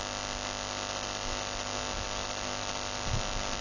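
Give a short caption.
Steady electrical hum and hiss of the recording's background noise, made of many fixed tones over a faint hiss.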